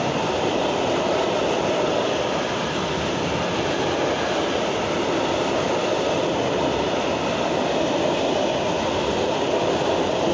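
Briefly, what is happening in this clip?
Freight train of open-top wagons rolling past at speed, a loud steady rumble and rattle of wheels on rail.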